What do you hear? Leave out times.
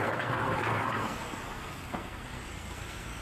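Crawler excavator's engine running steadily while its bucket works a pile of rocks.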